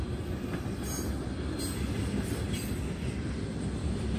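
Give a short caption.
Long freight train of hopper, tank and box cars rolling past close by: a steady, loud rumble and rattle of steel wheels on the rails.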